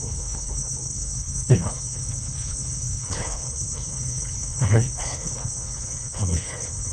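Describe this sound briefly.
Steady high-pitched chorus of insects at dusk, with a few scattered knocks and rustles close by.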